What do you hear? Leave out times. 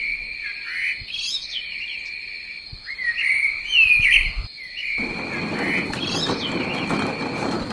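Forest ambience of birds chirping and calling in a repeating pattern over a steady, high-pitched insect drone.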